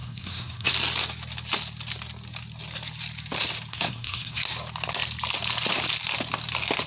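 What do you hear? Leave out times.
Plastic packaging crinkling and rustling as a pack is handled and opened.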